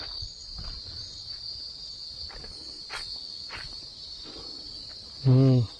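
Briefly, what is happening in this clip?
Steady high-pitched chorus of night insects such as crickets, over footsteps and rustling through undergrowth.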